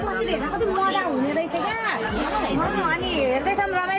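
Speech only: women talking, with several voices overlapping in lively chatter.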